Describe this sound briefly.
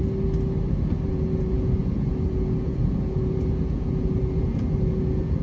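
Jet airliner cabin noise during a taxi, heard from a seat over the wing: the engines at taxi power give a steady low rumble, with a constant hum on top.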